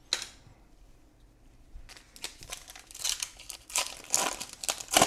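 Foil wrapper of a trading-card pack crinkling as it is torn open, the crinkling loudest about four to five seconds in.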